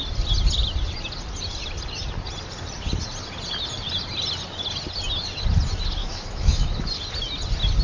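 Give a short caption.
Dense, continuous chirping of many birds, with soft low thumps scattered through it.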